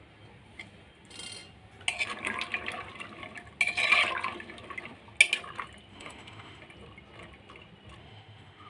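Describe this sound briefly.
Dark tea-leaf water being poured and sloshed into an aluminium pressure cooker of soaked chickpeas.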